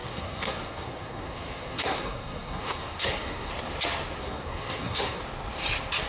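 Scattered sharp taps and clicks, about seven of them at uneven intervals, over a faint hiss.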